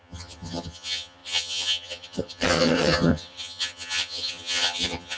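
A man coughing, with the loudest, fullest cough about halfway through, among short sharp clicks and rustles.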